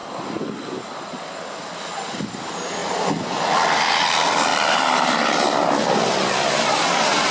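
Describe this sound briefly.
Cessna 208B Grand Caravan's PT6A turboprop on its landing roll.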